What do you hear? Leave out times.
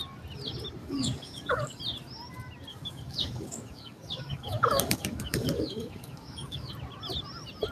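Grey francolin chicks peeping.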